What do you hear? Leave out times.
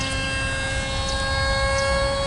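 Humming drone of a kite hummer on an F-117-shaped kite singing in the wind: one steady tone with many overtones.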